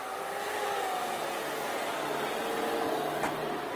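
Chevrolet Niva's engine running hard under load as the SUV drives through deep snow, a steady drone whose pitch drifts slightly, over the hiss of snow thrown by the tyres.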